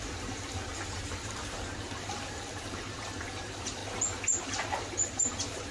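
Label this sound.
finch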